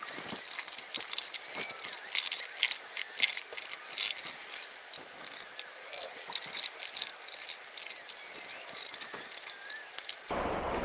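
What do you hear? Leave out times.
A stiff brush stroked rapidly back and forth over a sheet-steel tray.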